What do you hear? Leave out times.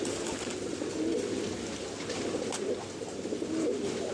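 Many domestic pigeons cooing at once, a continuous chorus of low overlapping coos that rise and fall.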